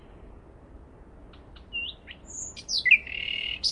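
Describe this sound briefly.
Nightingale singing three short phrases of whistles, rapidly repeated notes and fast trills.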